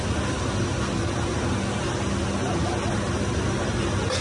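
A steady low mechanical hum, with one short knock near the end.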